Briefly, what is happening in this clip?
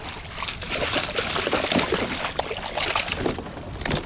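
Water sloshing and splashing against a kayak, with a run of small clicks and knocks.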